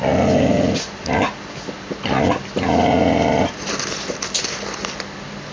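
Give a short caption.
A pet dog 'talking'.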